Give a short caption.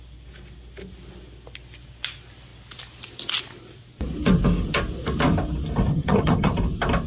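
Hands fitting a battery ProPress tool's 1/2-inch CTS jaw onto a copper press fitting.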